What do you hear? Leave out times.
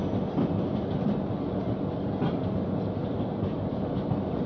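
Passenger train running at speed, a steady rumble with wheels clicking over rail joints, heard from an open coach door.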